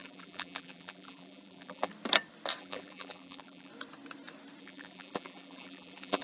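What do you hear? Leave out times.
Small screws, a screwdriver and 3D-printed plastic parts handled on a workbench.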